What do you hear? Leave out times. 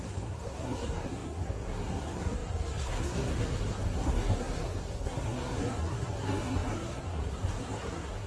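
Train rolling past.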